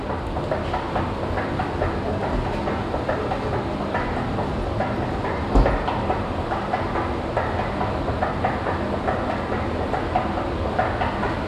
Stadtkern, Essen, Deutschland - essen, rathenaustrasse, moving staircase
At the entry of a local bank. the sound of a small moving staircase.
Am Eingang einer lokalen Bank Filiale. der Klang einer kleinen Rolltreppe.
Projekt - Stadtklang//: Hörorte - topographic field recordings and social ambiences
Essen, Germany, April 2014